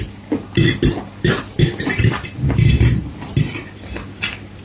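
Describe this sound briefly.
Metal fork clinking and scraping against a plate.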